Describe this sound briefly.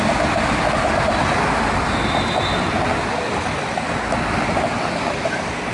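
City street traffic.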